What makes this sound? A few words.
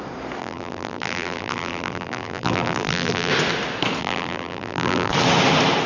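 soccer ball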